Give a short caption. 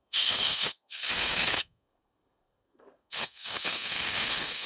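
Compressed-air blow gun blasting air through a small plastic lawn mower carburetor part to clear dirt from its passages. It comes in bursts.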